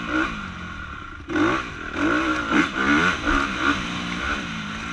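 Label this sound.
dirt bike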